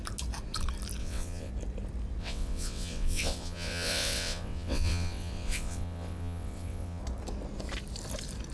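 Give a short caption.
Close-up eating sounds: chewing and wet mouth clicks as rice and egg curry are eaten by hand, with fingers working the food on a steel plate.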